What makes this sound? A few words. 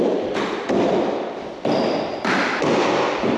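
handball impacts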